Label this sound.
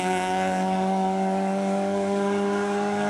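race car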